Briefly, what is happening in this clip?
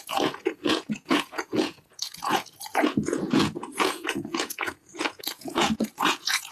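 Close-miked eating sounds: a person chewing black-bean-sauce noodles and crunching crispy fried sweet and sour pork (tangsuyuk), a dense run of crackly bites and chews.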